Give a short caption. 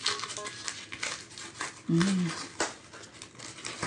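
Close, dry crinkling and crackling: a dense run of small crackles.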